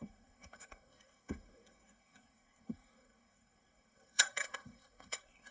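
Handling noises from a small clear plastic vial: a few soft knocks, then a quick run of sharp clicks a little past the middle as long metal tweezers go in against the plastic walls and the tissue packing.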